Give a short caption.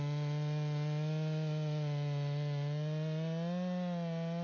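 Stihl MS661 two-stroke chainsaw cutting into a white fir trunk at full throttle, its engine pitch sagging and recovering as the chain bites under load.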